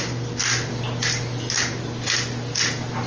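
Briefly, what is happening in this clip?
Hand-twisted pepper mill grinding peppercorns.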